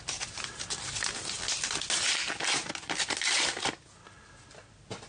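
Trading card pack wrapper crinkling and tearing as a pack is opened, for about four seconds, with a light click about a second before the end.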